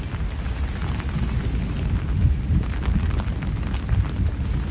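Wind buffeting the microphone, a low, uneven rumble, over a steady hiss of light rain.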